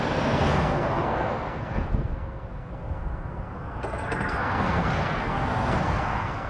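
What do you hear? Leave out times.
Highway traffic passing close by, several vehicles one after another, each swelling and fading away.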